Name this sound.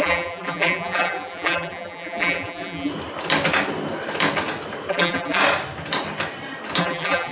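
ladle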